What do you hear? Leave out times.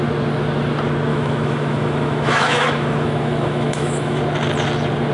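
Steady electrical hum of a TIG welding machine left running between welds.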